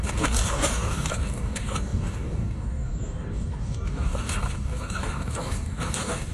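A Rhodesian Ridgeback wading through shallow pond water, its legs making irregular splashes and sloshing, over a steady low rumble.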